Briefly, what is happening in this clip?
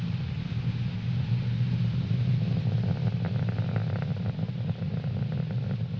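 Falcon 9 first stage's nine Merlin 1D rocket engines heard from the ground during ascent: a loud, steady low rumble.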